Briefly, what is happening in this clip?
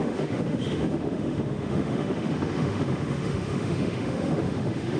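Wind buffeting the microphone of a phone held up on a moving motorbike, over the steady rumble of the ride and street traffic.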